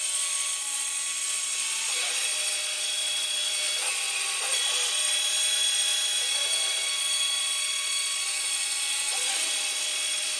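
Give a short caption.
CNC router milling 6061 aluminum with a small end mill.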